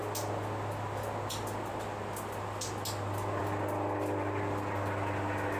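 Outdoor city ambience: a steady low hum, with a distant engine passing that swells to its loudest about three and a half seconds in. A few short, high ticks are scattered through it.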